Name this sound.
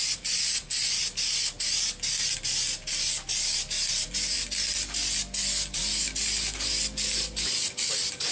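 spray paint can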